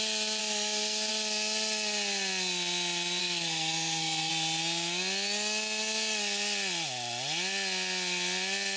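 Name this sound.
chainsaw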